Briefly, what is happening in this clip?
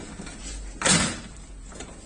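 Clicks and knocks of a soft-close toilet seat being handled and fitted onto its hinge mounts.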